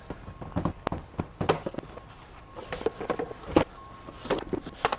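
Irregular light knocks and clicks from a plastic cordless wet/dry shop vacuum and its hose being handled, with its motor off.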